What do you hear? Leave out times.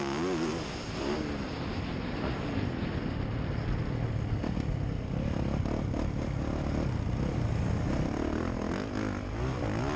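Motocross dirt bike engine heard from the rider's helmet, revving up and down repeatedly as it is ridden hard around the track, with rough wind noise over it.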